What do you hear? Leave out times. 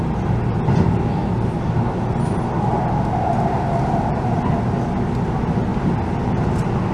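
Keihan electric train running at speed, heard from inside the passenger car: a steady rumble of wheels on rail and car body, with a faint higher whine coming and going.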